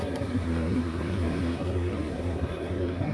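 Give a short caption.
Doosan crawler excavator's diesel engine running steadily under load as it digs, with a higher whine that comes and goes several times.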